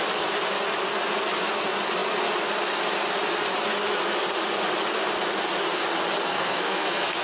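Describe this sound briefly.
Honey bees of an opened hive buzzing: a steady, dense hum of many wings.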